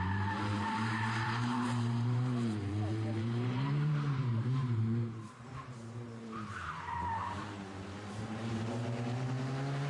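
Opel Corsa A rally car driven hard through a tight turn: its engine rises and falls in pitch while the tyres squeal, twice. After a sudden drop in level about five seconds in, the engine pulls harder, rising steadily in pitch as the car accelerates closer.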